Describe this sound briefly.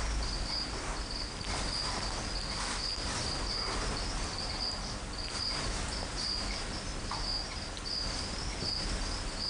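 A cricket chirping steadily in an even, rapid train of high-pitched pulses, over faint rustling and soft taps.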